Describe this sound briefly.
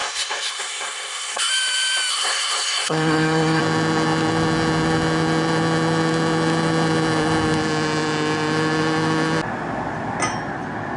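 Pulsed-arc MAG welding with 1 mm wire.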